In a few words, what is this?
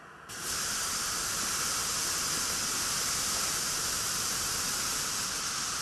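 rocket propellant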